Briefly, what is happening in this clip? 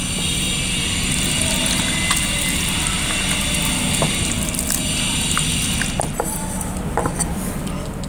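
A hand squishing and squelching thick wet flour batter in a glass bowl, faint, with a few light clicks.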